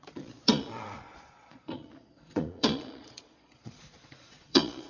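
Metal roll cage tube clunking and knocking against its mounts as it is forced into place, several uneven knocks with the loudest about a second, two and a half, three and five seconds in.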